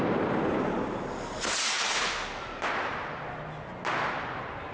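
Firework bangs: four sharp reports about a second apart, each trailing off in a long echo.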